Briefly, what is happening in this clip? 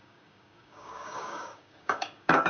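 A metal spoon clinks against the side of a glass bowl while stirring a thick, creamy cheesecake batter.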